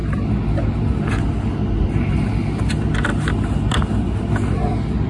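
Handling of a plastic wireless router and its power cable: faint rustles and light clicks, then one sharp click about three and a half seconds in as the power adapter's plug is pushed into the router's power port.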